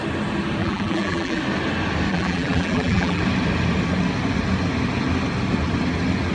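Small white long-haired dog breathing noisily through its nose, a continuous low, rough snore, a little louder from about two and a half seconds in. The owner takes it for a breathing problem.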